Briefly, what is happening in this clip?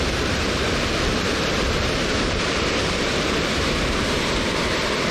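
Steady rushing hiss of wind against the microphone.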